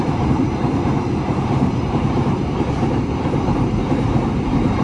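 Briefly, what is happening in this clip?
Container freight train passing.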